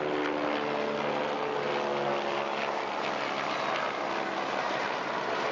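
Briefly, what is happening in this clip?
A motor drone over a steady noise of wind and city.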